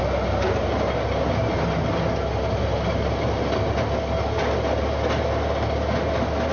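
Train running on rails: a steady heavy rumble and rushing noise with a faint steady tone above it. It starts suddenly and fades near the end.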